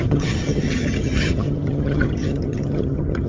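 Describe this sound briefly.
Large spinning reel being cranked under load against a big fish, with water slapping and splashing against a plastic kayak hull.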